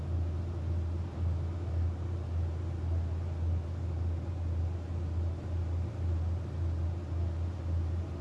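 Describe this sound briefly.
Steady deep drone of the boat's engine while under way, with the rushing hiss of its churning wake.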